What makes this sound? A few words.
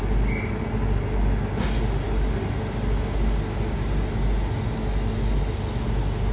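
train door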